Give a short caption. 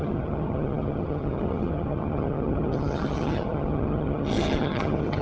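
Steady low rumble inside a car idling at a stop.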